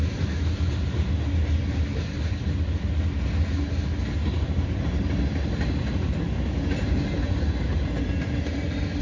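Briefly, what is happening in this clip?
Cars of a Norfolk Southern mixed freight train (tank cars, intermodal well cars, boxcars and covered hoppers) rolling past: a steady rumble of steel wheels on the rails.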